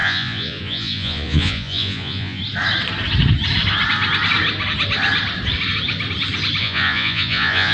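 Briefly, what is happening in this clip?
Many small birds chirping steadily.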